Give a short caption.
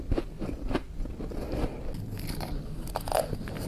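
Close-up crunching and chewing of shaved ice taken by the spoonful, with many irregular sharp crunches throughout.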